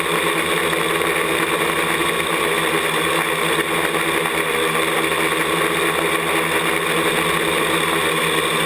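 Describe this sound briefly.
Parallax ELEV-8 quadcopter's electric motors and propellers running steadily, heard from a camera mounted on the craft itself as it climbs, a loud whir with several steady whining tones.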